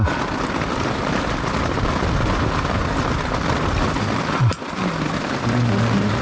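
Steady rain falling on a mountain camp shelter and tent, an even hiss, with a single sharp click about two-thirds of the way through.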